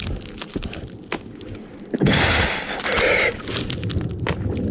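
Small scattered clicks and scrapes of gloves on bark and boots in snow. About two seconds in, a hard, breathy grunt of effort lasting about a second, falling in pitch, as a man shoves against the tree trunk.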